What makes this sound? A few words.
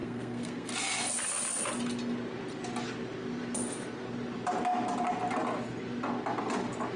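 coins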